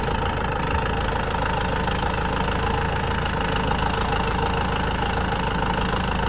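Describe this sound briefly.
Kubota M6040SU tractor's four-cylinder diesel engine running steadily at idle.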